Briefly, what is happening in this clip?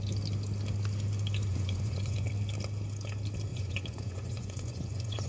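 Onions frying in oil inside a sandwich toaster held over a burning wood stove: continuous sizzling with scattered small pops and crackles, over a steady low hum.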